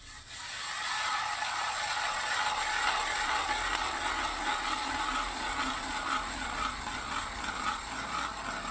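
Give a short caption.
Hand ice auger cutting into lake ice: a steady scraping grind with an even pulse from the turning blades.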